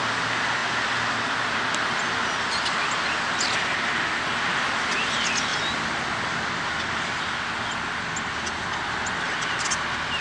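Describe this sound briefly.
Steady hiss of street traffic, with a few short, faint bird chirps scattered through it.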